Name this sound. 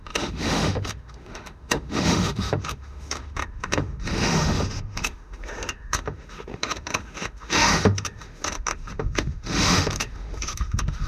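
chainsaw file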